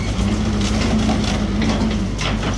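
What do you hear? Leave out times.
Doosan DX140W wheeled excavator's diesel engine running steadily while its hydraulic crusher jaws squeeze concrete off scrap rebar.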